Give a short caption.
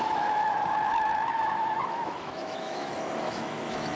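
Car engine running hard and revving up and down.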